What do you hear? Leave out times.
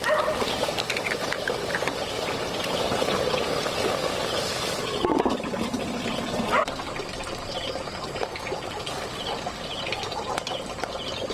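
Water running and splashing steadily, with a few short knocks.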